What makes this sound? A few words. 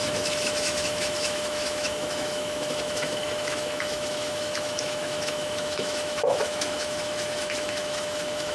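bolts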